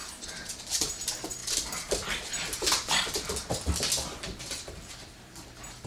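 A bloodhound puppy and a pug play-wrestling: dog whining mixed with quick clicks and scuffles of claws on a hardwood floor, busy at first and dying down near the end.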